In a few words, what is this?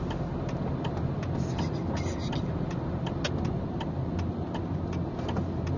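turn signal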